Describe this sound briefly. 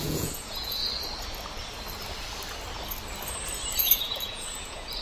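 Birds chirping on and off over steady outdoor background noise.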